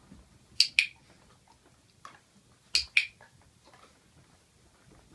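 Dog-training clicker pressed three times, each a sharp double click, marking the dog's correct position.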